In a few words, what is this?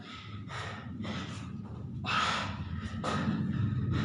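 breathing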